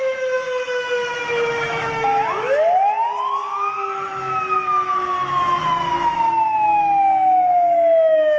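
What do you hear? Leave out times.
Civil-defence siren holding a steady tone.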